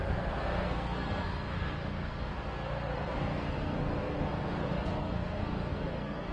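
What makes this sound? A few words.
wind noise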